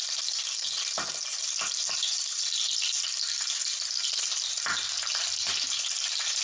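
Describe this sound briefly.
Hot oil sizzling on a flat tawa as stuffed green chillies are laid in one by one to shallow-fry, with a few sharp pops through the steady hiss.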